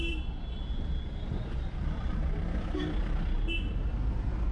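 Steady low rumble of a moving vehicle, engine and road noise, with a few short high-pitched tones near the start and again about three and a half seconds in.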